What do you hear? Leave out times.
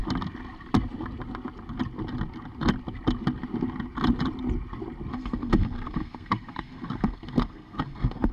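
Water splashing and gurgling against a sailing dinghy's hull as it moves, with an uneven rushing noise and frequent short knocks and clicks throughout.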